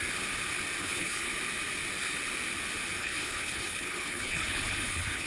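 Steady rush of whitewater pouring over a man-made weir, with a low rumble that swells briefly near the end.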